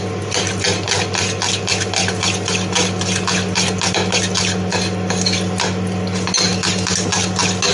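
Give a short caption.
Metal spoon stirring a thick mix of melted dark chocolate and sour cream in a glass bowl, with many quick clinks and scrapes against the glass, over a steady low hum.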